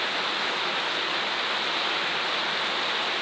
Lluvia audio original
Sonido de lluvia grabada mientras caía sobre el techo de láminas de latón de una casa campestre. El audio está sin editar.
rain, relax, lluvia